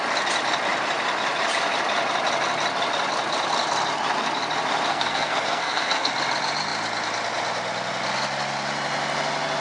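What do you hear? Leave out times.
1982 Mack R-model roll-off truck's diesel engine running as the truck moves off slowly.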